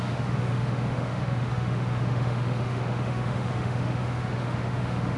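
Motor boat's inboard engine running steadily under way, a low, even drone.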